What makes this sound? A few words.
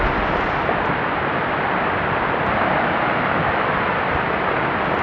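building collapse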